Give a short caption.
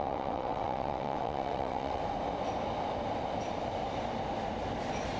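CTA Blue Line subway train of Budd-built 2200-series cars running into an underground station. A loud, steady rumble of wheels on rail echoes off the tunnel and platform.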